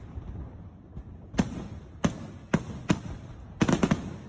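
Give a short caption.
Aerial firework shells bursting overhead in a professional display.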